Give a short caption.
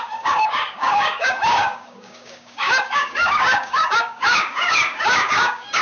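Dogs in kennel cages barking and yapping, many sharp barks overlapping in quick succession.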